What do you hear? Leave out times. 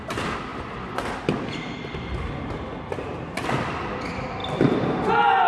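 Badminton doubles rally: a quick run of sharp racket hits on the shuttlecock, with shoes squeaking on the court floor.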